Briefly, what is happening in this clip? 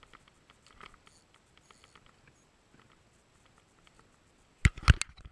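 Light ticking and rustling handling noise on a fishing kayak.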